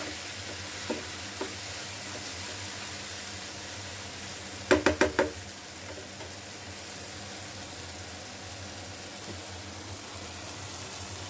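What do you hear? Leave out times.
Paneer, onion and tomato mixture sizzling in a frying pan, with a steel spoon scraping and clinking against the pan as it is stirred.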